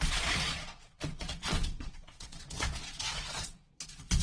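A cardboard hobby box of baseball cards being torn open and its wrapped card packs pulled out onto the table: a run of crinkling, tearing bursts with a few sharp knocks.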